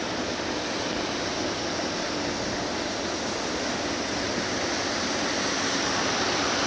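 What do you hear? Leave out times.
Scania V8 diesel truck driving, its engine mixed with rushing wind and road noise.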